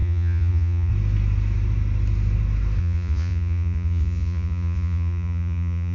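Steady low engine hum, as of an idling vehicle, with a few faint ticks.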